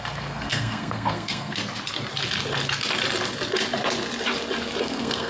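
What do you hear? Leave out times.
An egg frying in hot oil in a nonstick pan, among sliced spring onion, shallot and garlic: a steady sizzle with many irregular crackles and pops of spattering oil.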